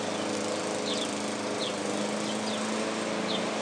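Petrol lawn mower engine running steadily, a constant hum, with short high chirps repeating about every half second above it.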